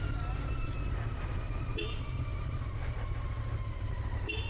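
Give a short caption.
Royal Enfield Interceptor 650's parallel-twin engine heard from the rider's seat while riding at low speed.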